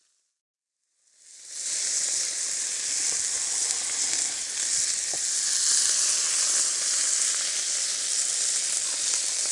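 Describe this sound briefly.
Pork fillet pieces searing in hot oil in a wok.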